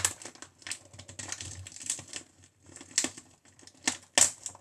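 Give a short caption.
A knife cutting and picking at the sealed top of a rice packet: a run of irregular light clicks and taps.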